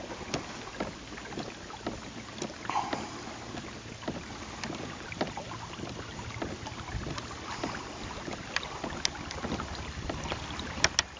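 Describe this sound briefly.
A kayak moving across calm water: small splashes and knocks at the hull.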